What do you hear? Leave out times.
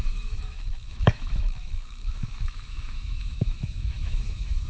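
Mountain bike riding fast down a dirt trail: a steady low rumble of wind on the microphone and tyres on the dirt, with frequent knocks and rattles from the bike over bumps.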